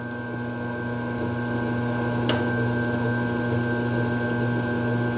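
Electric pottery wheel motor humming steadily as the wheelhead spins, with a single faint click about two and a half seconds in.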